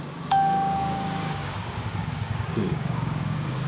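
A single chime-like ring about half a second in: a sharp strike, then one clear tone fading away over about a second, over a steady low background rumble.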